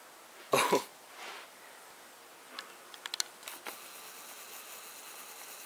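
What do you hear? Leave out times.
Handling noise from the camera.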